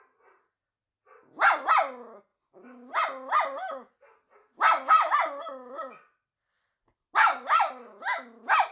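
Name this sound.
dog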